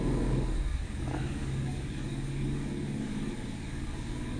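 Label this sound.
rumble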